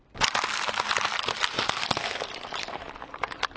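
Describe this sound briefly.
Brown hen's eggs in a clear plastic tray crushed under a car tyre.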